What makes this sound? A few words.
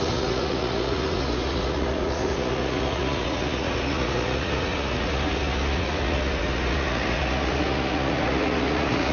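tractor engine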